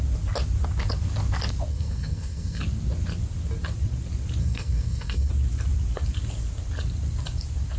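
Close-miked chewing of fried rice, with many scattered crisp clicks and crackles over a steady low rumble; near the end, the crunchy crust of a fried chicken piece is pulled apart by hand.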